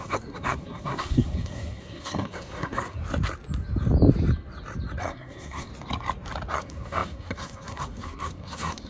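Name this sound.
dog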